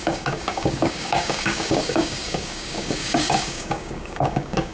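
Stirring in a plastic tub of water with a metal utensil: quick, irregular clicks and taps against the tub. Packet jelly powder pours in with a soft hiss from about one and a half seconds in until nearly four seconds.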